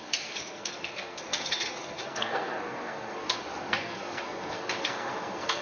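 Metal tool clicking and clinking against truck wheel nuts as a wheel-nut tool is fitted and worked by hand: irregular sharp clicks, many in the first two seconds, then a few scattered ones.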